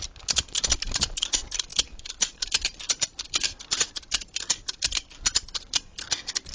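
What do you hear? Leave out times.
Ratchet strap winch clicking rapidly as its handle is pumped, the pawl snapping over the spool's teeth in quick runs of clicks.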